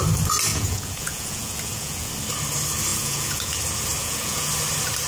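Sliced onions sizzling steadily in hot oil and ghee in a pressure cooker, with a couple of light clinks of the metal ladle against the pot in the first second.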